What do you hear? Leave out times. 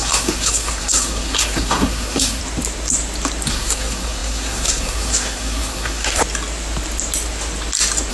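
Close-up chewing of roast turkey leg meat, with many small scattered clicks. Late on there is a brief, louder clatter.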